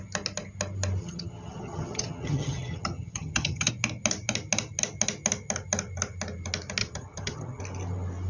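Metal spoon stirring a hot drink in glass mugs, clinking rapidly against the glass several times a second, over a steady low hum.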